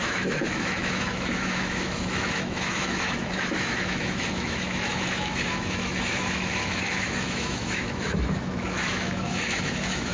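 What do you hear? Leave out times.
Thin plastic food-prep glove crinkling and rustling as a gloved hand handles and rubs raw chicken drumsticks, with a few light knocks against the plate.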